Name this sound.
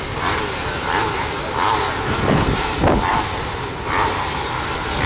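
motorcycle engine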